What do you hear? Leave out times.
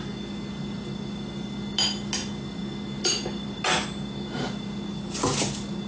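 Kitchen dishes and cutlery clinking as the cats' food is being dished up: a series of sharp clinks and knocks, spaced irregularly.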